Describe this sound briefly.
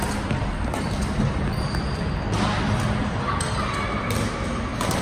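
Badminton play.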